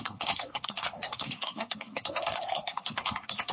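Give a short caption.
Fast typing on a computer keyboard.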